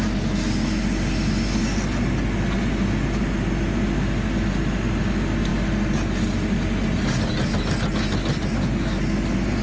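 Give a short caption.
JCB 4CX backhoe loader's diesel engine running steadily under load as the backhoe hydraulics work the arm and bucket through gravel. Scattered scrapes and knocks from the bucket in the gravel, clustered at a couple of points.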